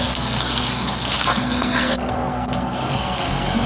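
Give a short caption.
Chopped chicken sizzling in an enamelled cast-iron skillet, with a wooden spatula scraping and clicking against the pan as it is stirred.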